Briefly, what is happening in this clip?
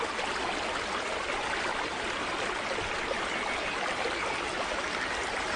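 A steady, even rushing noise like running water, unchanging throughout.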